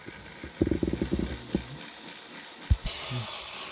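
Battery-powered Thomas & Friends toy train engines running on plastic track, their small motors and gears giving a rapid clicking rattle for about a second, then scattered lighter clicks and a sharp knock near the end.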